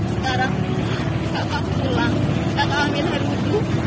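Steady low background rumble with indistinct voices over it.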